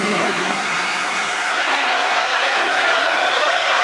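Large stadium crowd applauding and cheering steadily.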